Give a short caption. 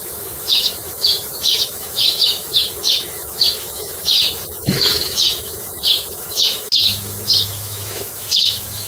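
House sparrows chirping.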